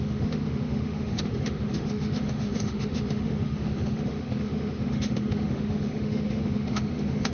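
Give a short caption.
A boat engine running steadily with a low hum, with many short sharp clicks and scrapes on top as barnacles are scraped off a lobster's shell with a hand tool.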